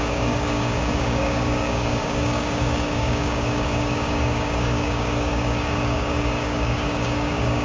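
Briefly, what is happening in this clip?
Bryant heat pump outdoor unit running steadily during a defrost cycle: a continuous low mechanical hum with one steady tone and no change in pitch or level.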